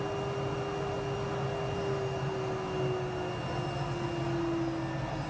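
CNC router spindle running steadily with a held whine as its cutter machines a slot in MDF. The pitch sinks slightly in the second half.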